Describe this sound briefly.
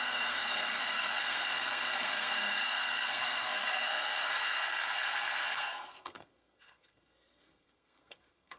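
Milling machine spindle running steadily with a whine while center-drilling a brass workpiece, rising in pitch as it comes up to speed.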